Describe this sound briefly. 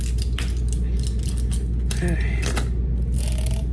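Plastic handling clicks and crinkles from a pill blister pack and a large plastic water bottle, with drinking from the bottle to swallow tablets. A steady low hum runs underneath throughout.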